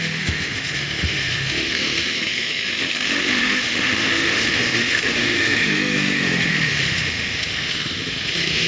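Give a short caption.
Motocross dirt bike engine heard on board, revving up and dropping back over and over as the rider works the throttle and gears through the track, with a steady rush of wind and track noise over it.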